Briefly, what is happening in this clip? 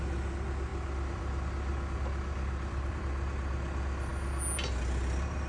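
John Deere backhoe loader's diesel engine running steadily while the backhoe's hydraulic boom and bucket are worked. Three short, sharp clunks come through.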